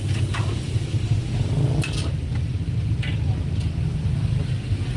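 Wok cooking at a street-food stall: a metal ladle scrapes and clinks in the wok a few times over frying sizzle, with a steady low hum underneath.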